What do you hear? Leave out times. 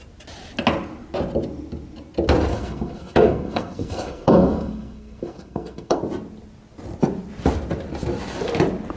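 Scattered handling knocks and rustles.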